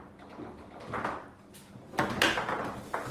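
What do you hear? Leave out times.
Foosball table in play: the ball struck by the players on the rods. A handful of sharp knocks and clacks come at uneven intervals.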